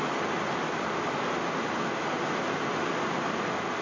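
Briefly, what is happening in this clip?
Steady, even rushing noise of a Boeing 787-9 flight deck in flight, the constant background of air flowing past the cockpit.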